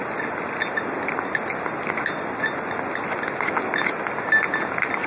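A cat eating tuna from a small ceramic plate: irregular small clicks and clinks of chewing and of its teeth and tongue touching the plate, over a faint steady hiss.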